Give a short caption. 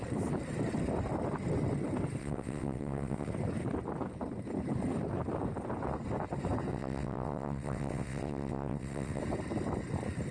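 Noise of a moving vehicle with wind buffeting the microphone: a dense low rumble that rises and falls without a break.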